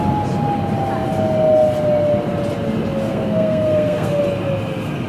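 Electric commuter train heard from inside the car as it brakes for a station stop: the traction motors give a whine that falls steadily in pitch over the rumble of wheels on the rails. The whine fades out near the end.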